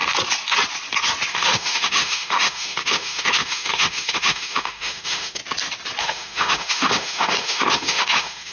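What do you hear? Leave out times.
Paper US banknotes being counted by hand: quick, crisp rustling and flicking of bills as they are fanned and peeled off a stack.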